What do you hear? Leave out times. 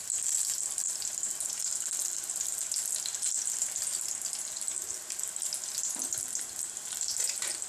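Sweet potato toffees deep-frying in a pan of hot oil: a steady, crackling high-pitched sizzle.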